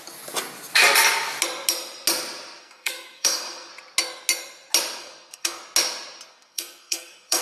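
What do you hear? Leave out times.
Hammer blows on a copper punch, knocking the crash-bent steel saddlebag mount of a BMW R1100S back into shape against copper vise jaws.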